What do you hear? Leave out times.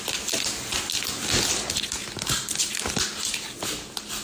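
A deck of tarot cards being handled and shuffled: irregular soft clicks and flicks of the cards throughout.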